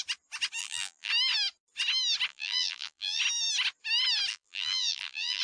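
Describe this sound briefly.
Pied triller (kapasan kemiri) calling busily, as on a bird-lure recording.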